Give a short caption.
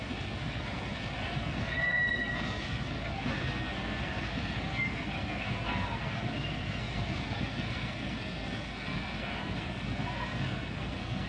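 Empty skeletal container flat wagons of a freight train rolling past, steady wheel-on-rail noise.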